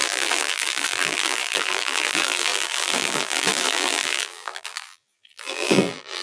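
Packaging crinkling as it is handled for about five seconds, then stopping, with a shorter rustle near the end.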